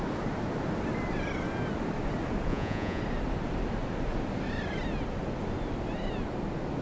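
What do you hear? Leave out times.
Surf breaking on a sandy beach: a steady wash of waves.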